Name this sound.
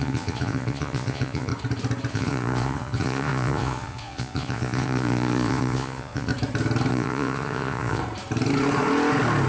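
motorcycle engine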